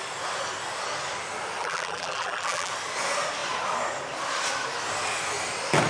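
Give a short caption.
Several electric off-road RC cars of the modified class racing, their motors whining up and down in pitch as they accelerate and brake.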